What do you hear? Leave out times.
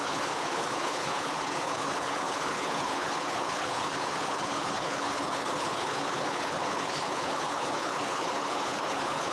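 Water rushing steadily into a canal lock chamber as it floods to raise the ship, an even unbroken rush.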